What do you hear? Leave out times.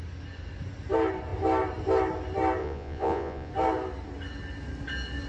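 Locomotive horns played in rhythmic runs of short and long blasts, a train-horn "horn show", over the steady low rumble of a train.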